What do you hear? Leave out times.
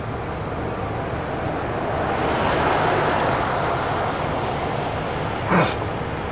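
Street traffic.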